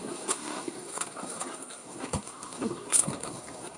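Eating sounds: chewing and the crunch of nacho chips, with scattered small clicks and one sharper click about three seconds in.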